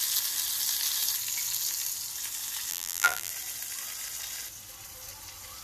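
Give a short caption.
Breaded shrimp frying in hot olive oil.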